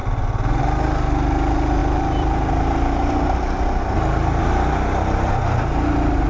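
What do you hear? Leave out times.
Royal Enfield Himalayan 411's single-cylinder engine running on the ride, over a steady low rumble. Its pitch rises in three long pulls as the bike accelerates, dropping back between them.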